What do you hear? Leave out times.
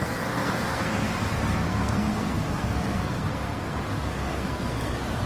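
Steady hum of road traffic, even throughout with no sudden sounds.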